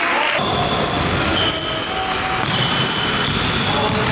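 Basketball game noise in a sports hall: the ball bouncing on the court floor and sneakers squeaking in short, high-pitched chirps as players run and cut.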